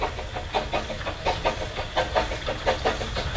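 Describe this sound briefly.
Narrow-gauge steam locomotive Dolgoch, a Fletcher Jennings 0-4-0 well tank, approaching and passing with its train.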